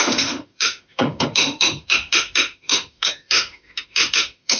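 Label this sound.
kitchen utensils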